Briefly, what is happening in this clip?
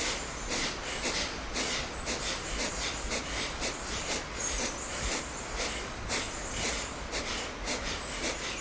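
Kapalabhati breathing.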